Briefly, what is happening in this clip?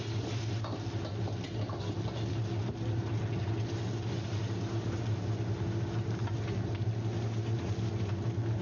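Food sizzling in a hot wok as eggs, shredded carrot and bean sprouts are stir-fried, with a metal ladle scraping and clicking against the wok. A steady low hum runs underneath.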